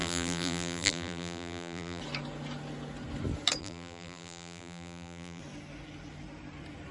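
A Poma double chairlift running: a steady mechanical hum from the bottom-station drive, fading as the chair climbs away from it. Two sharp clicks come about a half and three and a half seconds in, with a low thump just before the second.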